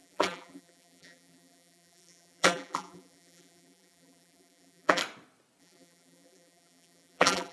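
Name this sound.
highlighter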